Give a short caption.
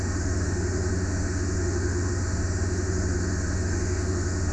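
Steady background hum with a constant high drone above it, unchanging throughout; the dog's chewing is not clearly heard over it.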